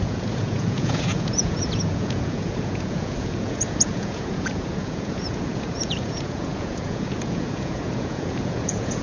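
Small songbirds giving short, sharp, high chip notes, some dropping quickly in pitch, scattered singly and in small clusters over a faint steady rush of background noise.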